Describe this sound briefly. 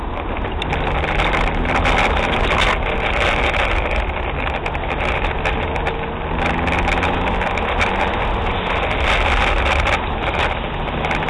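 BMW E36 328i's straight-six engine pulling hard from a launch, its pitch climbing and falling again and again as the car accelerates and slows between cones, heard from inside the cabin.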